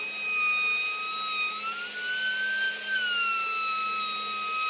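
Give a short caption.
Makita compact trim router running at high speed while routing flutes along a wooden board, a steady high whine that sags under load and recovers.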